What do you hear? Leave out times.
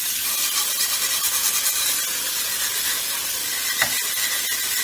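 Kitchen faucet running steadily into a stainless steel sink.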